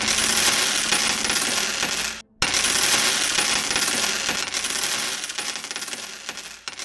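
A cascade of coins pouring and jingling, in two runs broken by a brief cut just under two and a half seconds in, fading away toward the end.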